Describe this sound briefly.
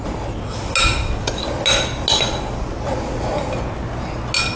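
Utensils clinking against dishware while a salad is being plated.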